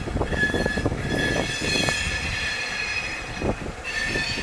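Long Herzog gravel train moving slowly through the yard, its wheels squealing in steady high tones over a low rumble; the squeal sets in about half a second in, fades past the middle and comes back near the end.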